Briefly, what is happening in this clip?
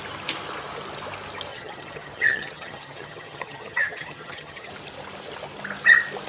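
Young turkeys, chickens and ducklings pecking crumbled feed from a metal bowl, a steady grainy rattle and rustle, with a few short high peeps from the birds.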